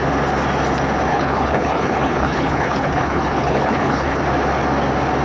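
Steady cabin noise of a jet airliner in cruise: an even rush of engine and airflow noise with a low steady hum underneath.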